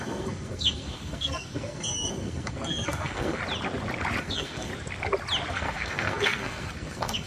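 Water washing along the hull of a redwood dugout canoe under way, a steady wash with low rumble. Over it a bird calls repeatedly with high, downward-slurred chirps, with a few wavering whistled notes about a second and a half to two and a half seconds in.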